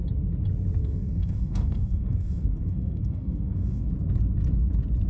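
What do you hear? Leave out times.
Steady low rumble of a car driving along: engine and road noise from the moving vehicle.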